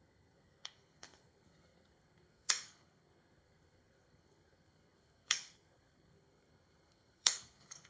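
Sharp, isolated clicks from a Laotie L8S Pro electric scooter, the defect being shown on a newly bought machine. Two faint clicks come first, then three loud snaps spaced about two and a half to three seconds apart.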